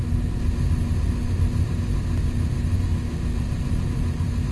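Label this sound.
machinery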